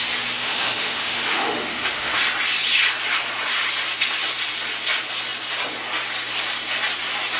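Forced-air dog grooming dryer blowing through its hose onto a wet dog's coat: a steady rushing hiss over a low hum, swelling briefly about one and a half to two and a half seconds in.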